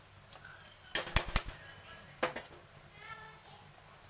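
Ladle knocking against the rim of an aluminium pressure cooker: a quick cluster of sharp clatters about a second in, then one more knock about a second later.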